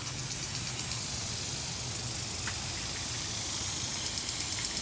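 Garden sprinkler spray hissing steadily, with a fine rapid flutter in the hiss, over a low rumble.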